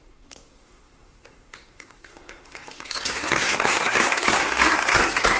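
Applause from a small group of seated people: a few scattered claps at first, then dense, steady clapping from about halfway through.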